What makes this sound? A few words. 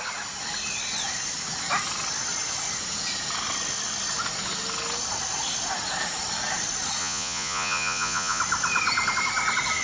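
bird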